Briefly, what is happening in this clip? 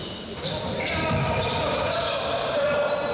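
Basketball being dribbled and bouncing on an indoor court during live play, with shouting voices, all echoing in a large gym.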